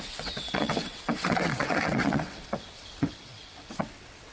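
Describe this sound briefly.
Goat kids' small hooves tapping and clattering on a hollow plastic play slide: scattered taps.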